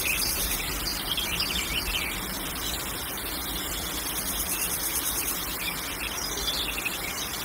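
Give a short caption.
Insects chirring steadily with scattered bird chirps.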